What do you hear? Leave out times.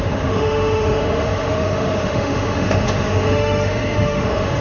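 Volvo EW160A wheeled excavator's diesel engine running steadily under hydraulic work, heard from inside the cab: a low rumble with a steady whine on top that bends slightly in pitch as the rotortilt and grapple are worked.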